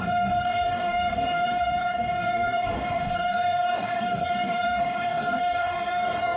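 A local passenger train's horn held as one long, steady note, heard from aboard over the rumble of the train running on the track, with a few faint wheel clicks. It is sounded as the train approaches a level crossing.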